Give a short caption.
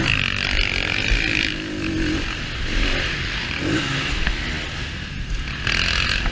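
2019 KTM 350 EXC-F's single-cylinder four-stroke engine, heard from on board as the bike is ridden, the throttle opened and closed again and again so the pitch keeps rising and falling.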